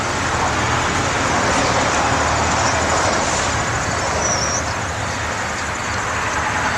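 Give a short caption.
Steady outdoor road-traffic noise: an even hiss with a low steady hum underneath.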